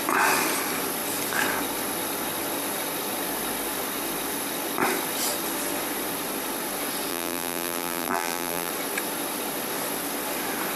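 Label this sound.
handling noise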